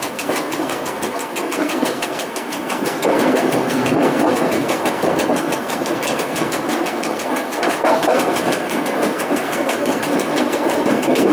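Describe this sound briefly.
Train running noise heard from inside the driving cab of a double-deck regional train's control car.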